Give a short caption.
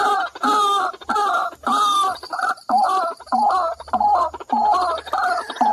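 White-breasted waterhens calling.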